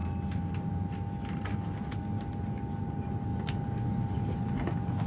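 Steady low drone of an airliner cabin in flight, with a steady humming tone above it. The ring of a champagne-glass clink fades in the first moment.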